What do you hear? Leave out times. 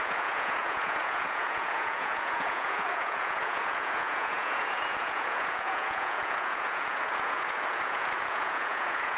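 A large crowd applauding without a break.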